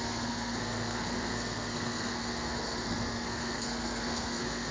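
Steady machine hum: a constant low tone over an even rushing noise, with a few faint high clicks in the second half.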